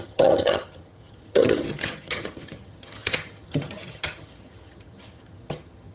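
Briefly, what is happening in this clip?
Painting supplies being handled and set down on a table.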